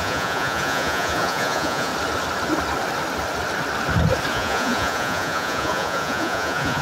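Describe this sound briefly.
Fast river rapids rushing steadily, with a few soft low thumps.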